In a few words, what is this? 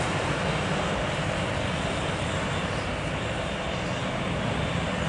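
jet engine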